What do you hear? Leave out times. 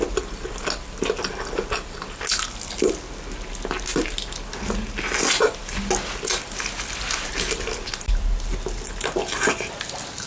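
Close-miked eating of a spicy chicken leg: biting and tearing meat off the bone and chewing it.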